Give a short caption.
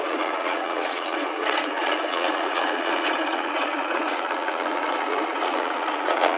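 Diesel engines of a Massey Ferguson 7250 DI tractor and a JCB backhoe loader running steadily.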